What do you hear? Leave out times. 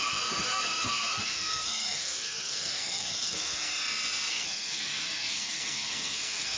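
Workshop power tools at work on knife steel: a steady, high, hissing whir that changes character abruptly several times, with a couple of brief clicks.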